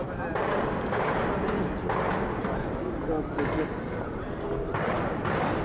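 Outdoor street sound of a pedestrian square: passers-by talking faintly over a steady background hum, cut by five short, sharp bursts of noise at irregular intervals.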